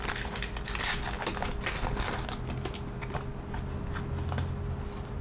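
Foil trading-card packet being torn open and crinkled, a few sharp crackly rustles in the first couple of seconds, then fainter rustling and ticks as the cards inside are handled.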